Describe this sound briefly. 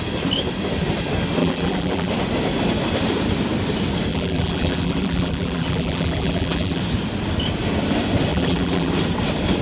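Freight train cars, covered hoppers and tank cars, rolling steadily past close by: a continuous rumble of steel wheels on rail with clicking over the rail joints.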